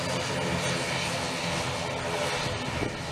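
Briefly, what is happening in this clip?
Citilink ATR 72 twin-turboprop airliner taxiing past, its engines and propellers running with a steady drone.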